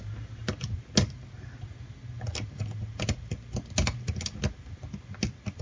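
Lock pick and tension wrench working the pins of a five-pin SC-keyway lock cylinder, single-pin picking: faint, irregular small metallic clicks and ticks as pins are lifted and set.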